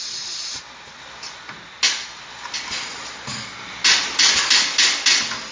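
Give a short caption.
Pneumatic snap band making machine for dust filter bags cycling: a short hiss of compressed air.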